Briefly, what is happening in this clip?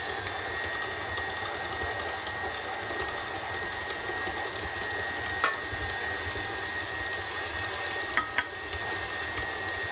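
Electric stand mixer running with its flat beater, creaming lard.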